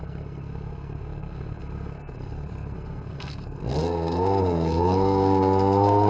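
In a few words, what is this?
motorcycle engine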